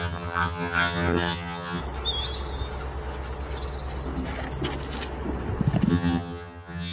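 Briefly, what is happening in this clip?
A dog panting in quick, even breaths.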